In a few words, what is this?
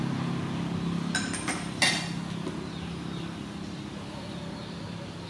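boiling pot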